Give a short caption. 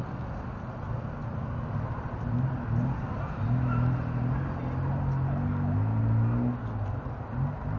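Street traffic noise with a steady road rumble, picked up by a camera riding low on a moving RC car.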